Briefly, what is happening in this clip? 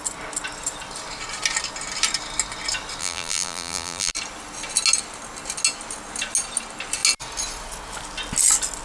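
Small metal parts of an IMCO lighter clinking and clicking as they are handled, in scattered light taps.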